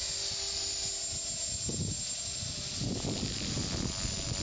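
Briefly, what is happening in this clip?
An HK 450 electric RC helicopter in flight: a steady high motor and rotor whine. As the helicopter moves about, the whine sweeps up and down in a wavering, phasing way.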